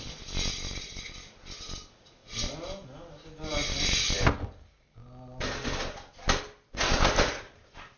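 Someone rummaging through objects on a wooden dresser top, with irregular clattering and knocking as things are picked up and put down. A voice is heard briefly about midway.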